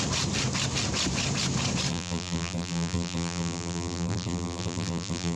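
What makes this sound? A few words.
hand saw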